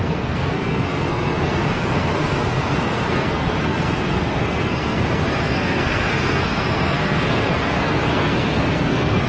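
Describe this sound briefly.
Boeing 737-900ER's CFM56-7B turbofan engines on final approach and landing: a steady, loud rushing jet noise with a faint high whine, ending as the aircraft touches down on a wet runway.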